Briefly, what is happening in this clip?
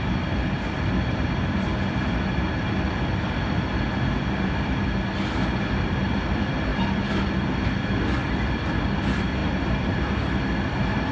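Diesel freight train passing, its locomotive engines and cooling fans running with steady tones over a rumble.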